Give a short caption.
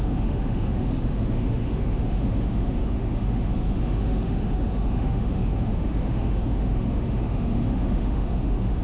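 Steady low rumble of a car cruising at highway speed, heard from inside the cabin: tyre and engine noise with no change throughout.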